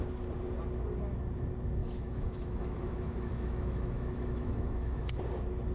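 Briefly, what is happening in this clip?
Boat engine running steadily at idle: a constant low drone with a steady hum. A few short clicks cut through it.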